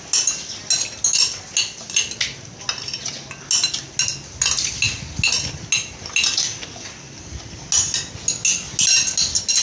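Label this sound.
spoon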